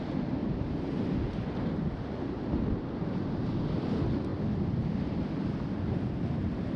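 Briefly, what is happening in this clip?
Whitewater rapids rushing and splashing around a kayak, close on the microphone.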